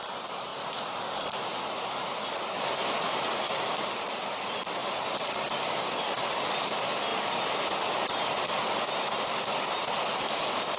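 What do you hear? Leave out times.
Heavy rain falling steadily, with many close drops ticking sharply on a surface.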